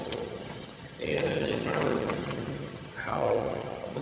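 A man's voice speaking, with pauses, in a large gym hall.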